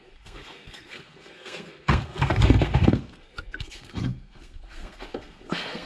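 Handling noise from unclipping a battery charger and lifting and carrying a heavy 12 V car battery: clicks and knocks, with a loud scraping clatter and deep thumps about two seconds in, and another knock near the end.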